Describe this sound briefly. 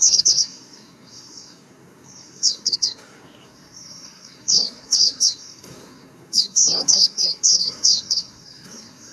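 Japanese white-eye singing in phrases of rapid, high twittering notes.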